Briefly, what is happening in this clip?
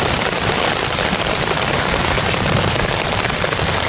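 Heavy rain pattering steadily on a poncho stretched overhead and on the leaf litter, a dense, even hiss with no let-up.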